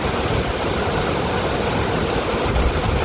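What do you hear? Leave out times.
Heavy rain pouring steadily.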